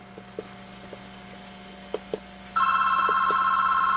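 Cordless telephone ringing: one warbling two-tone ring of about two seconds, starting a little before three seconds in. A few faint clicks come before it.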